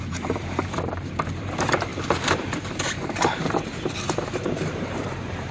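A hand rummaging in a styrofoam cooler box and lifting out blue swimmer crabs: irregular scrapes and clicks of crab shells and claws against the foam.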